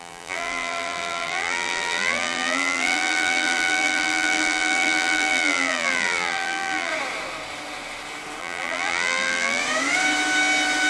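A 12 V linear actuator's DC motor whines as it drives. Its pitch tracks the PWM speed controller's knob: it climbs as the speed is turned up, holds steady, drops around the middle as the knob is turned down, then climbs again and holds near the end.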